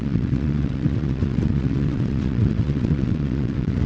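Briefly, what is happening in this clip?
BMW R1150GS boxer-twin motorcycle on the move: a steady low drone of engine and wind buffeting the microphone, with no change in pace.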